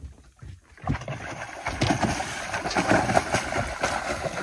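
Water sloshing and splashing against a fishing boat, with wind on the microphone. It is faint for the first second, then grows louder and stays rough and uneven.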